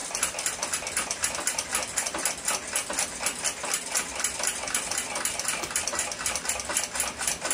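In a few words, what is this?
ticking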